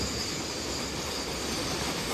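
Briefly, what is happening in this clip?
Container freight train passing close by at speed: steady loud rumble and clatter of the wagons' wheels on the rails, with a thin high whine over it for most of the time.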